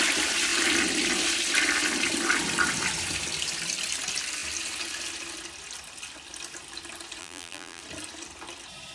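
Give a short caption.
Toilet flushing.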